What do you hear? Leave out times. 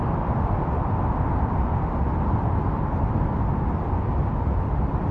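Wind blowing steadily: a constant loud rush with a whistling tone that slowly swells and eases in strength.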